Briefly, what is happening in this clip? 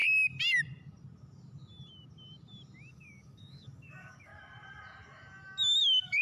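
Oriental magpie-robin singing: six loud whistled phrases, each falling in pitch and ending in a few quick notes, with softer chattering between them.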